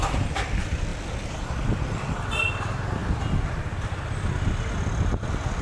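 Steady low rumble of road traffic and engines in a crowded street, with a short high-pitched beep about two and a half seconds in.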